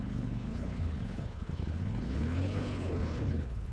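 Yamaha Ténéré 700's parallel-twin engine revving unevenly under load as the bike is wrestled round in deep mud, with one long rise and fall in engine speed about two to three seconds in.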